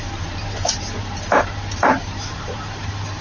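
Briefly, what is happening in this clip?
Kitchen knife chopping carrot on a wooden cutting board: a few separate sharp knocks.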